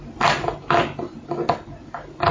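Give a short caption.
Small 5 mm neodymium magnetic balls clicking and snapping together as they are handled, in irregular runs of sharp clicks.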